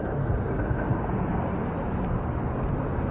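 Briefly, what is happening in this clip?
Steady city street noise heard from a moving bicycle: traffic and wind rumble with no distinct events.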